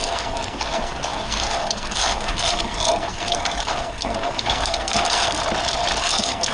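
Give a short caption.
Repeated knocks and scrapes of a cooking utensil working in a vessel, irregular but continuous, over a steady hiss.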